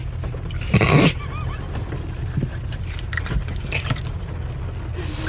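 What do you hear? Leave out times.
Two young women laughing and giggling.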